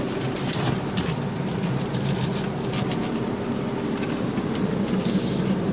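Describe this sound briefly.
A faint, steady low machine hum, with light clicks and rustles from the camera being handled.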